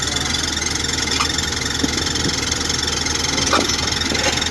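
Engine of a harvest machine idling steadily with a low hum, with a few faint knocks about two seconds in and again near four seconds.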